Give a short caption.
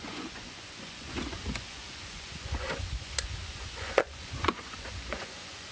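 Clunks, clicks and scraping of a steel axle rod being slid out of a Power Wheels ride-on toy's plastic body, with the plastic wheel and motor gearbox being handled.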